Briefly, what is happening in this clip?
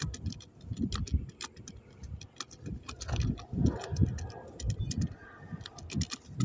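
Handling and movement noise from a hunter on foot carrying an airgun with a phone filming through its scope.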